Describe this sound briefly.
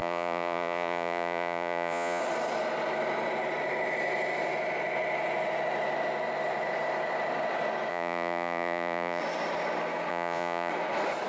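Radio-controlled scale model trucks running, a steady mechanical hum with a continuous whine.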